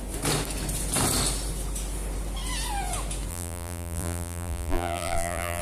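A month-old kitten meows twice: a short call falling in pitch about two and a half seconds in, then a longer call near the end. Before the calls come two sharp knocks, the louder one about a second in.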